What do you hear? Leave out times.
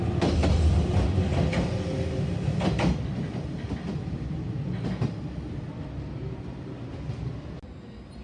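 Electric train moving along the platform: a low rumble that builds and fades.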